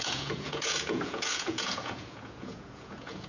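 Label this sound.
ratchet wrench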